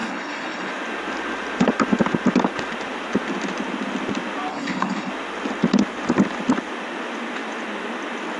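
Two short bursts of clicking keystrokes, typing on a computer keyboard: one about one and a half seconds in and one about five and a half seconds in.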